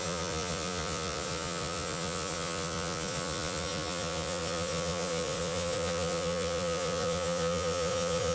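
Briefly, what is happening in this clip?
Hose-fed model steam locomotive chassis running, its two cylinders and valve gear working fast with a rapid rattle and a steady whine.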